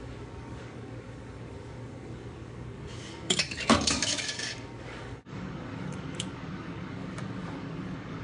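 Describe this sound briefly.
Metal kitchenware clinking and knocking, from a bowl and mesh strainer being handled, over a steady low hum.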